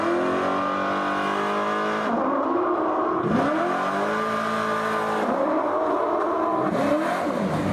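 Hot-rodded Chevrolet pickup drill truck accelerating hard, its engine revving loudly, with the revs climbing and falling back several times.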